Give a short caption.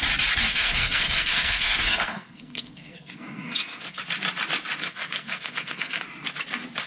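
Ducati oil pump part being lapped flat by hand on abrasive paper over a flat plate: fast, even back-and-forth rubbing strokes that grind away machining marks and a groove in the face.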